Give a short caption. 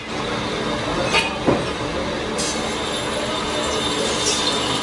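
Metal lathe turning steel: the cutting tool scrapes a steady squealing grind from the rim of a large spinning workpiece.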